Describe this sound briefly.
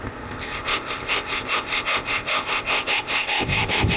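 Hand saw cutting through wood with quick, even back-and-forth strokes.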